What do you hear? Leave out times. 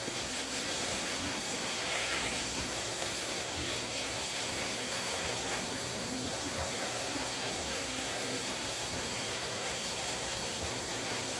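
Corded electric dog clippers with a #4 blade running steadily as they shave through a Labradoodle's curly coat, a constant whirring hum.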